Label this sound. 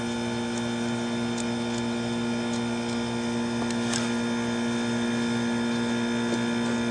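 air conditioner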